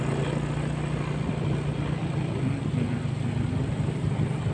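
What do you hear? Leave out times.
Motorcycle engine running steadily at cruising speed, with wind and road noise from riding.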